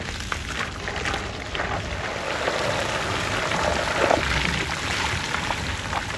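Water poured into a large perforated metal basin, splashing and spattering as it runs out through the holes onto a wooden table, loudest about midway.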